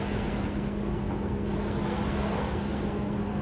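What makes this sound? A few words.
ocean waves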